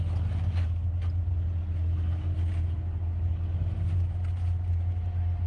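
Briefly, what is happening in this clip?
Jeep Wrangler JK Rubicon's engine running steadily at low revs as it crawls over rocks, a constant low rumble.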